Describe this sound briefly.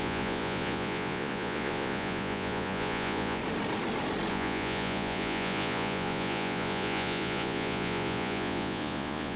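ALCo WDM-3A diesel locomotive running loud, its engine tones rising and falling.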